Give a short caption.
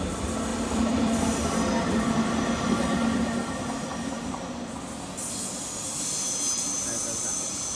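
Eurostar TGV high-speed train pulling out slowly past the platform, its wheels squealing on the rails and clicking over the track.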